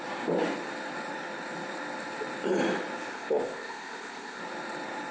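A congregation sitting back down in church pews: three short knocks or creaks of seats, one about half a second in and two close together about two and a half seconds in, over a faint steady hiss.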